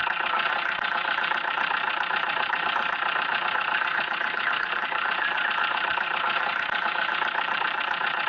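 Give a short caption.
Small battery-powered DC motor of a homemade toy tractor running steadily, turning a miniature flour mill through a rubber-band belt as it grinds dried chillies. It is a continuous, even whir with a fast fine rattle and no let-up.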